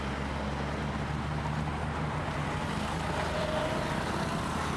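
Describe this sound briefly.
Road traffic on a busy multi-lane road: a steady rumble of passing cars and motorcycles.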